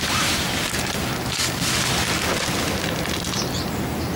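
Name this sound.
ambience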